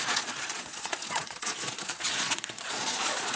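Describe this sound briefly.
Inflated latex twisting balloons rubbing against each other in the hands as a clear balloon's tail is stretched and wrapped around a balloon butterfly.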